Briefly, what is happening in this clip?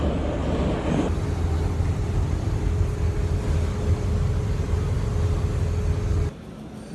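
Inside a moving passenger rail car: a loud, steady low rumble.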